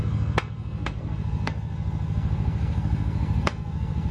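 A steady, low, pulsing engine rumble, with four sharp knocks spread across it.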